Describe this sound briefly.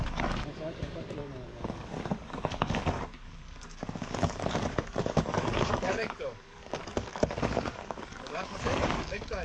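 Off-road 4x4 engine running at low speed as the vehicle crawls over a rocky obstacle, with indistinct voices.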